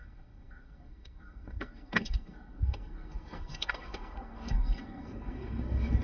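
Handling noise as the horn wiring connector is plugged into the back of a pickup's steering-wheel airbag module: scattered light clicks and plastic knocks, with a dull low rumble near the end.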